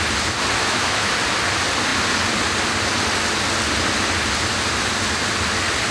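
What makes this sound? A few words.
fountain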